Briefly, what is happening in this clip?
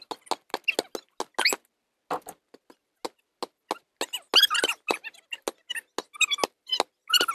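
A basketball being dribbled on a concrete driveway, giving irregular sharp thuds, mixed with short squeaks of sneakers on the pavement.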